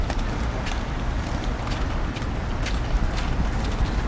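A child's small kick scooter rolling over interlocking brick pavers: a steady low rumble with scattered, irregular clicks.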